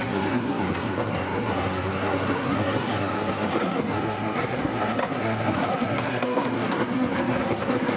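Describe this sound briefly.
Heavy diesel machinery in a scrapyard, an excavator and a wheel loader, running steadily with a low drone. Scattered metallic clanks come from scrap being handled.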